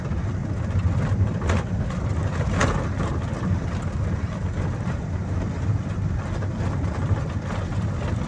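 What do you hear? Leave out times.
Road vehicle's cabin noise while driving: a steady low rumble of engine and tyres, with a light knock or rattle now and then.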